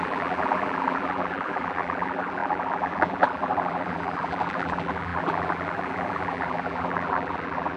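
Steady rush of heavy car traffic on a multi-lane city road, with one short click about three and a half seconds in.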